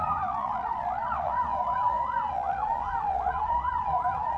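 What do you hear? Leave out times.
Several emergency-vehicle sirens sounding at once, fast yelps and slower rising-and-falling wails overlapping without a break.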